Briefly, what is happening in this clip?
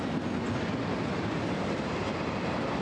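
A BNSF double-stack intermodal freight train's loaded well cars rolling steadily past: a continuous rumble of steel wheels on the rails.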